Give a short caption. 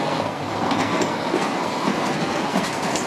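Heavy lorries driving slowly over a railway level crossing: diesel engines running.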